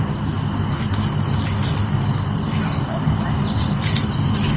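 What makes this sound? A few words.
cricket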